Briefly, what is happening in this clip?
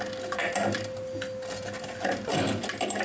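Metal tool clinking and scraping against the faucet fittings under a washbasin as the new faucet is tightened down, in irregular small knocks and clicks over a steady hum.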